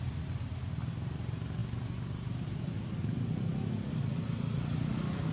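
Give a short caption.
An engine running steadily, a low hum with a few steady tones.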